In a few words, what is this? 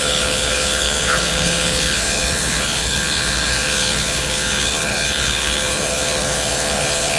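hair clippers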